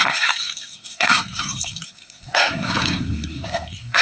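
Raw chicken being mixed by hand into a yogurt-and-spice marinade in a bowl: wet squelching and squishing, with four sharp clicks about a second apart.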